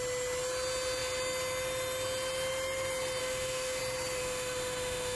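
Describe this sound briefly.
Handheld 12-volt car vacuum cleaner running, its motor making a steady high whine. There is some low rumble while the nozzle works the rubber floor mat.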